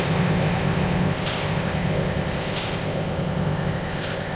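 Steady low electrical hum with fan-like noise from the orbital welding equipment left running after the weld, with faint soft swishes recurring about every second and a half.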